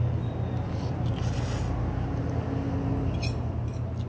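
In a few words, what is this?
animal call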